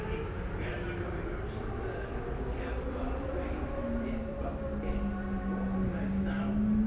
Jacksons Ln, Scarborough, UK - olivers mount road racing 2021 ...
bob smith spring cup ... 600cc group B qualifying ... luhd pm-01 mics to zoom h5 ...
22 May 2021